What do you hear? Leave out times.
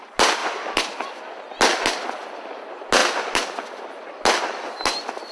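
Aerial fireworks bursting.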